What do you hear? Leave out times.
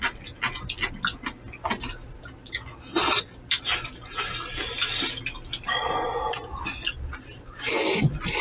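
People eating jjamppong (spicy Korean-Chinese noodle soup): chewing and mouth smacks, with noodles being slurped in a few longer rushes.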